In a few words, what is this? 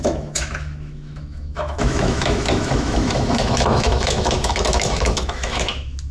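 drill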